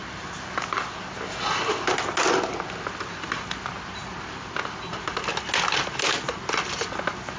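Scattered clicks and knocks of hard plastic cordless drills being handled and set down on a tiled floor, with one louder knock about two and a half seconds in and a quick run of clicks around six seconds. No motor is run.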